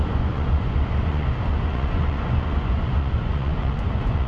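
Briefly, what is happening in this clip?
Running noise of an N700S Shinkansen at speed, heard inside the passenger cabin.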